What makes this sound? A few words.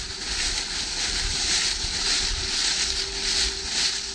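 footsteps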